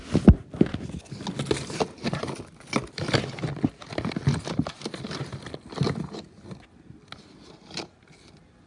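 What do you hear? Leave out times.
Handling noise of a handheld phone and a pile of plastic fidget toys being rummaged through.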